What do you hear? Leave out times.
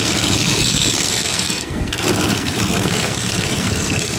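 Wood lathe running while a turning tool cuts into a spinning square wooden block, roughing it down toward a cylinder: a dense, rough cutting noise with several brief breaks where the tool lifts off.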